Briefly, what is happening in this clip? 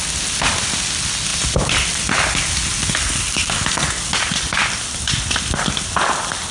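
Dry bamboo litter and undergrowth burning in an open grass fire, crackling with irregular sharp pops over a steady hiss.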